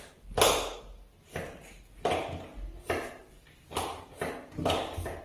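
About nine uneven taps and knocks, each with a short ringing tail: a finger pressing again and again at the hydromassage bathtub's power button on the acrylic rim. The button is slow to respond, so the jet pump has not started.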